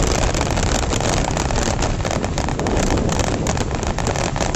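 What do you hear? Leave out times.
Honda Revo single-cylinder four-stroke motorcycle riding at road speed: steady engine and road noise under heavy wind rushing over the microphone.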